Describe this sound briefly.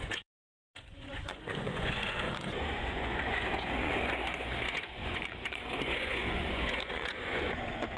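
Skateboard wheels rolling on rough concrete, with sharp clacks of the board popping and landing.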